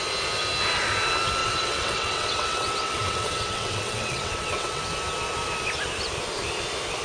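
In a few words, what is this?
RC plane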